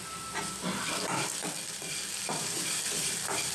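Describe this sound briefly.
Chopped onion, curry leaves and dals sizzling in oil in an aluminium kadai while a steel spoon stirs them, scraping and knocking against the pan several times. This is the sautéing stage of a South Indian tempering.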